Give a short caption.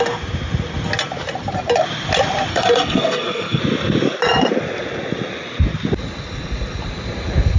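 Scattered clicks and clinks as a small portable butane camping stove, its gas canister and a metal camping pot are handled and set up, with water poured into the pot.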